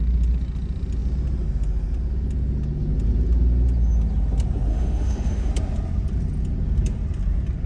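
Car engine running at low speed with a steady low rumble, heard from inside the car's cabin as it creeps forward into a parking space.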